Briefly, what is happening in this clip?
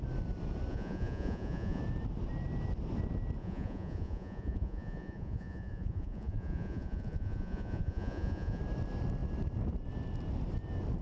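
Heavy wind noise on the microphone of a paraglider in flight, with a paragliding variometer's tone rising and falling in pitch throughout, held steady at its lower pitches and broken into short quick beeps at its higher pitches: the beeping is the vario signalling a climb in lift.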